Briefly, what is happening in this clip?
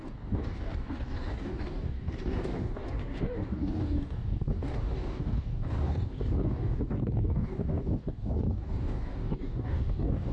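Wind rushing over a chest-mounted action camera and tyres rattling over a dirt trail during a fast mountain-bike descent, loud and steady.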